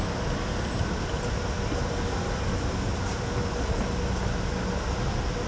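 Escalator running, heard while riding it: a steady mechanical rumble with a faint steady hum.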